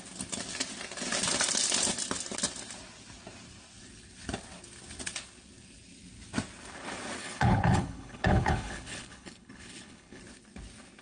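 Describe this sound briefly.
Egg frying in a nonstick frying pan while slices of white bread are laid onto it, with a light sizzle and scattered handling clicks.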